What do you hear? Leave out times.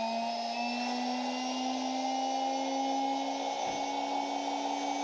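Cordless electric pressure washer (EGO Power+ HPW3200) starting up as the gun's trigger is pulled.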